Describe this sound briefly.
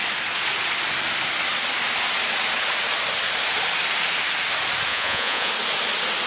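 Steady rush of a small waterfall, with water pouring and splashing over rocks close by.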